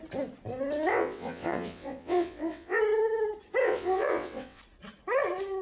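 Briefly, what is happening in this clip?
Husky vocalising during a tug-of-war with a rope toy: a string of about a dozen short whining, yipping calls that rise and fall in pitch.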